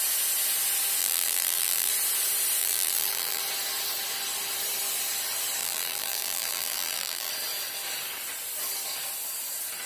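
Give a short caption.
Corded circular saw, mounted in an EZ Smart track-saw base, running at full speed and cutting along the track through the base's plastic zero-clearance insert, trimming it to the blade. It starts abruptly, runs steadily.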